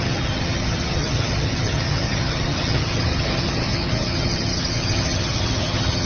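Steady hiss with a low, flickering rumble: wind buffeting the microphone outdoors, over faint street background.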